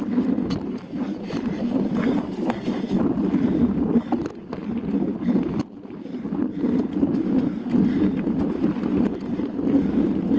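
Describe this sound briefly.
Mountain bike riding fast down a rough dirt singletrack: wind rushing over the bike-mounted camera's microphone, with scattered clicks and knocks as the bike rattles over roots and rocks.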